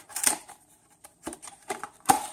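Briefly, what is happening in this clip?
Yu-Gi-Oh! trading cards and packs being handled on a table: an irregular series of sharp taps, slaps and rustles.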